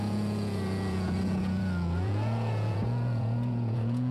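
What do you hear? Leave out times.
Competing off-road 4x4's engine revving under load.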